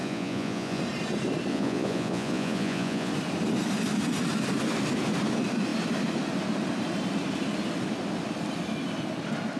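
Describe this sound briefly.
Norfolk Southern freight train of multi-level autorack cars rolling past close by: a steady rumble and rattle of wheels on rail.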